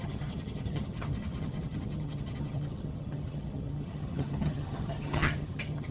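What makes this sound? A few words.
crayon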